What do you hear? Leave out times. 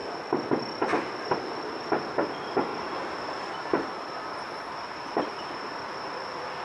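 Distant aerial fireworks going off.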